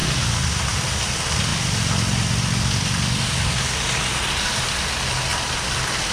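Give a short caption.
Wind buffeting the microphone: an uneven low rumble with a hiss above it.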